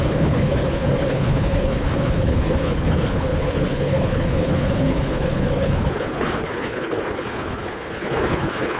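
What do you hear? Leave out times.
Strong, gusty tropical-storm wind of about 40–50 mph buffeting the microphone with a low rumble and rushing through tall grass and weeds.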